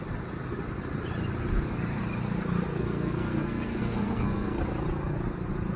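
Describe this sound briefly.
Road traffic noise: motor vehicles passing.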